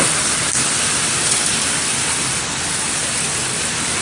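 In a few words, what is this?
frying food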